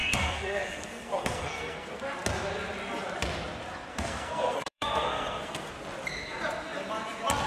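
A handball bouncing on a sports-hall floor, a sharp knock roughly once a second, among players' shouts that echo around the hall. A whistle blast ends just after the start.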